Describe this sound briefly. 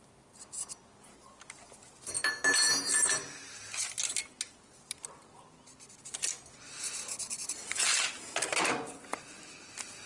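Scattered scrapes, taps and clinks of a flat steel bar and hand tools being handled on a steel workbench while the bar is measured and marked out. There are two short bursts of ringing metal clinks.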